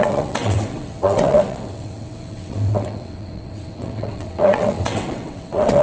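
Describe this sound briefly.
CNC wire bending machine at work.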